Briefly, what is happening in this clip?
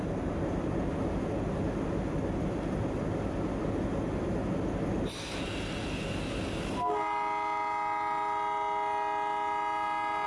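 Alco WDM3D diesel locomotive heard from inside its cab.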